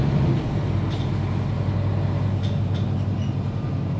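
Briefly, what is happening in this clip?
Mercedes-Benz O530 Citaro Facelift G articulated bus heard from inside: the engine runs steadily at low revs with a few sharp clicks and knocks.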